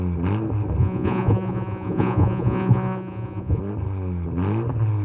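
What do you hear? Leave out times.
Honda Civic coupe's engine revved over and over through its exhaust.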